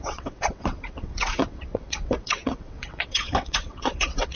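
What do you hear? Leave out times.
Close-miked eating: irregular wet chewing, lip smacks and crunching as braised pig's trotter, red pepper and sour long beans are bitten and chewed.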